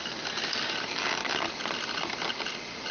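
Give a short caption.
A few sharp, separate clicks from a laptop's touchpad buttons over a steady low hiss, as the Windows Me Start menu is worked.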